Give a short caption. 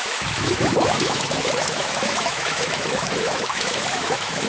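Aquarium water bubbling and gurgling.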